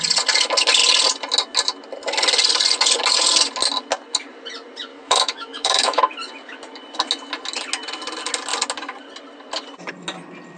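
Wood chisel paring and scraping pine to clean out a notch: long scraping strokes in the first few seconds, one sharp knock near four seconds, then shorter scrapes and small clicks of chips.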